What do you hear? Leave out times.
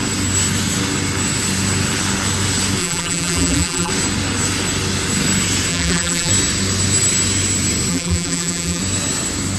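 Helicopter running steadily, a constant low drone with a hiss over it.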